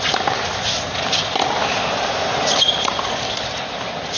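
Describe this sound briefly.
Tennis rally on a hard court.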